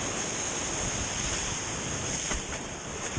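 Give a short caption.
Rushing whitewater of a river standing wave, with wind buffeting the action camera's microphone just above the surface. The rush is steady.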